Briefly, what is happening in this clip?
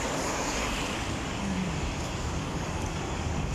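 Steady city street traffic noise, a constant rumble and hiss of passing road vehicles.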